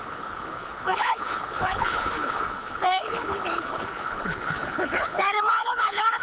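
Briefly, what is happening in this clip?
Waves washing and water splashing around swimmers in the sea, with boys' high-pitched calls and shouts breaking in several times.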